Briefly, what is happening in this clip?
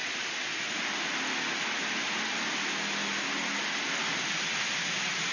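PDQ LaserWash touchless car wash's high-pressure water jets spraying a car, a loud, steady hiss of water.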